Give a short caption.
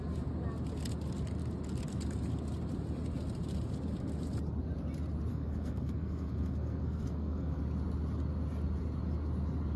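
Steady low rumble of a vehicle heard from inside its cabin.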